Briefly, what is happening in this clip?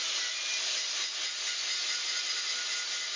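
Handheld electric grinder with an abrasive disc, spun up and grinding steadily against a steel exhaust downpipe. It is cleaning the metal around a freshly cut hole back to bare steel, ready for welding on a lambda boss.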